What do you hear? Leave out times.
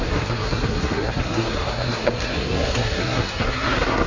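Wind rushing over the microphone of a mountain bike moving fast down a dirt trail, mixed with its knobby tyres rolling over loose dirt; a steady, unbroken rush.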